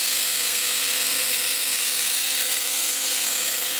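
Compressed-air hopper spray gun spraying a coating onto a concrete wall: a loud, steady hiss with a faint steady tone beneath it.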